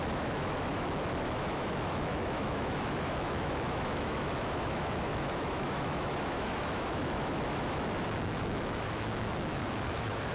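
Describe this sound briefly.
Rushing airflow and motor noise on the onboard camera of a Wot 4 RC model plane in flight, a loud steady rush.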